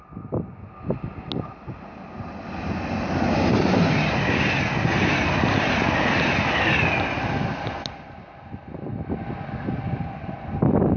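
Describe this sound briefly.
InterCity train of double-deck coaches with an Sr2 electric locomotive passing through the station without stopping.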